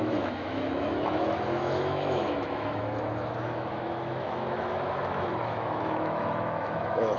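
A car engine running steadily with a droning tone, its pitch rising and falling a little, until it drops away near the end.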